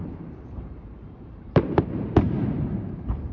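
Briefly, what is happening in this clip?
Fireworks display with aerial shells bursting in quick succession.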